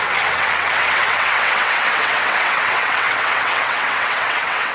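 A congregation applauding: a steady, dense clatter of many hands, with a faint low steady tone underneath.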